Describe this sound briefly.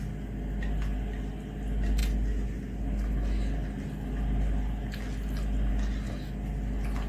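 Fingers squashing and mixing cooked rice with dal on a glass plate, with faint wet clicks.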